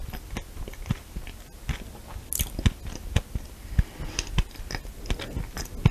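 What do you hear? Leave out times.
Close-miked chewing of a mouthful of glazed donut, whipped cream and blueberries, with many small wet mouth clicks.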